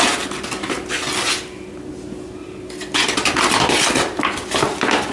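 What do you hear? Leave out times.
Flour poured from a paper bag into a stainless steel mixing bowl, with the paper bag rustling.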